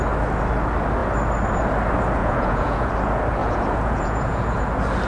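Steady wind noise with a low rumble from wind on the microphone. Faint, thin, high-pitched bird notes come three times, each about half a second long.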